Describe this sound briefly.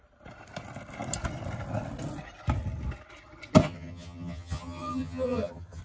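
Stunt scooter wheels rolling and clattering on a bumpy concrete bank, with sharp knocks from tricks and landings.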